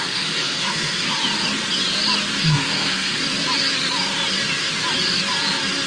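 Steady chorus of insects in the bush, with a short chirping call repeating about twice a second and a single brief low thump about two and a half seconds in.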